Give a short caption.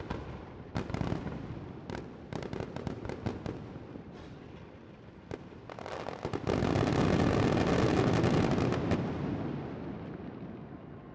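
Aerial fireworks going off, with a rapid run of bangs and crackling bursts.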